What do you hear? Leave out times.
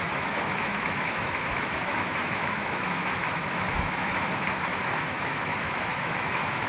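Heavy rain falling steadily: a dense, even hiss of drops that does not let up.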